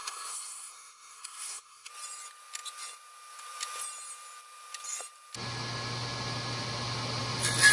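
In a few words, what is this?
wood sawing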